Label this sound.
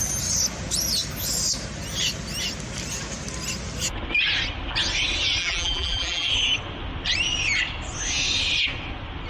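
monkey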